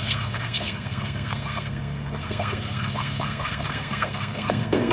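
Dog snapping and lapping at a garden hose's water stream: spray hiss and splashing with small wet mouth clicks throughout. A low pitched sound starts just before the end.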